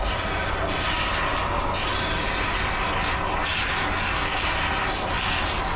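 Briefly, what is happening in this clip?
Aerosol can of expanding foam spraying: a hiss that swells and fades as the foam is run along the inside edge of a glass terrarium.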